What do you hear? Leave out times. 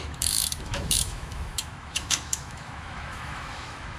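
Ratchet wrench clicking in short spells, with scattered sharp metal clicks, as bolts on a tractor's hydraulic valve plate are loosened.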